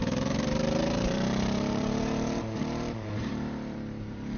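Mini truck's small engine revving as it pulls away, rising in pitch over the first couple of seconds. The note dips briefly about three seconds in, then grows fainter as the truck drives off.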